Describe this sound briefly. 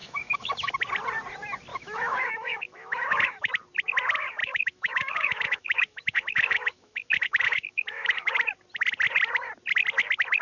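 Common quail calling over and over in rapid, dense strings of short calls that overlap with hardly a break.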